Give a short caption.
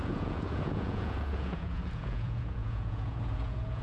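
Race car engine running hard at speed, its note shifting up and down, under heavy wind buffeting on the microphone of an open roadster.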